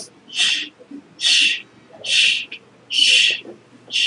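A run of short, sharp hissed 'shh' breaths, evenly spaced at about one a second, the kind of hissing exhalation made with each move while performing a karate form.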